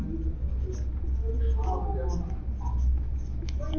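Marker pen writing on a whiteboard: quiet strokes with faint short squeaks as the letters are drawn.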